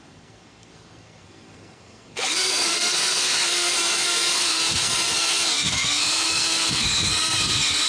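Cordless brushless drill (Aneerpower BL-5120) starting up about two seconds in and running steadily at full speed, boring a 13 mm bit into oiled steel. Its whine sags briefly under load about five and a half seconds in, with an uneven low rumble as the bit bites into the metal.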